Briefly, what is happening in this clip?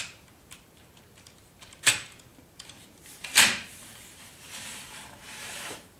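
Hard plastic parts of a Transformers toy figure clicking and rubbing as they are snapped together and positioned by hand: several sharp clicks.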